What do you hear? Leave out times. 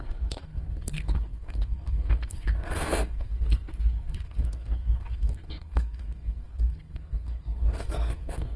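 Close-miked eating of fried instant noodles with sardines and raw chillies: wet chewing, biting and crunching with crisp mouth clicks and smacks.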